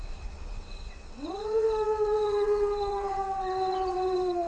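A single long animal howl, dog-like, from a wild predator in the dark. It swoops up in pitch about one and a half seconds in, then holds and slowly falls until it stops near the end.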